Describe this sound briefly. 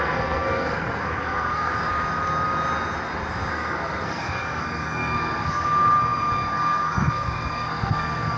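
Electric ducted fan of a ParkZone AS3X MiG-15 radio-controlled jet in flight: a steady high whine that wavers slightly in pitch, over a hiss.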